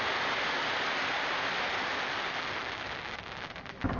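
Fireworks display: a steady loud hiss and sizzle after a gold glitter shell bursts, turning into a run of sharp crackles near the end, then another shell's bang about four seconds in.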